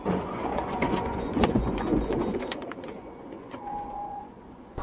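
A car and a box truck colliding on the road ahead, picked up by a dashcam: a sudden crash followed by a run of knocks and clatter that dies down after about three seconds.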